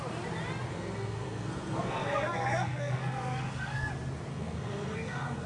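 Indistinct voices of people talking, in two short stretches, over a steady low hum.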